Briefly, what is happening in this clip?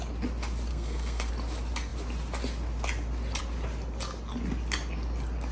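A person chewing a mouthful of fried chicken and rice, with many irregular sharp clicks from the mouth.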